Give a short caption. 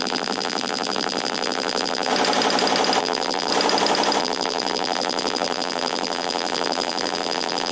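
Barudan multi-needle embroidery machine stitching a cap at high speed, a fast steady chatter of the needle bar.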